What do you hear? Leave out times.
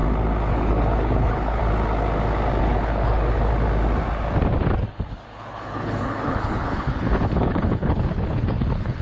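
1993 Janitrol 3.5-ton heat pump outdoor unit running in cooling mode: the compressor and condenser fan run steadily, with a low hum and a rush of air.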